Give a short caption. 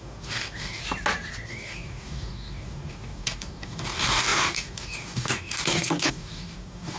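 Hands working with tools and small leather and wood pieces on a workbench: scattered taps, clicks, scrapes and rustles as pieces are picked up, set down and stacked.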